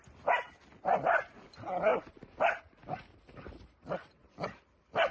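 Young Dutch Shepherd puppy barking repeatedly, about ten short barks at roughly two a second, its on-command aggression barking ('talking') while it circles beside the handler in protection training.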